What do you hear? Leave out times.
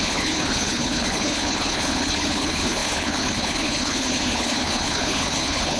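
Black Hawk helicopter running steadily on the ground with its rotor turning: a constant high whine from its twin turboshaft engines over a steady low rotor drone.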